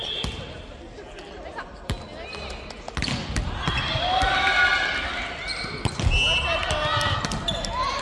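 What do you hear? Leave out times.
Volleyball being played in a large, echoing gymnasium: players' voices calling out at intervals, mixed with repeated thumps of the ball being hit and bounced on the wooden floor.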